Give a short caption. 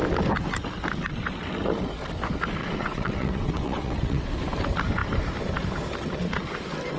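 Specialized Turbo Levo electric mountain bike ridden down a dirt singletrack: a continuous rough rumble of tyres over the trail, broken by many sharp clicks, knocks and rattles as the bike goes over roots and bumps.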